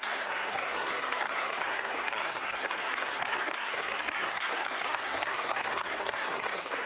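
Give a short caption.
Audience and panel applause.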